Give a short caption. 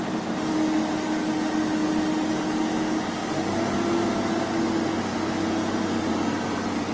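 Engine of a boat travel lift running steadily under load.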